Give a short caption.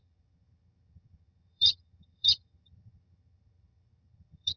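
Buff-banded rail (burung sintar) calling.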